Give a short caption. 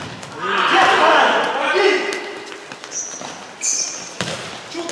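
Players shouting to each other during indoor futsal play, with the ball's kicks and bounces knocking off the hard court floor in a reverberant sports hall.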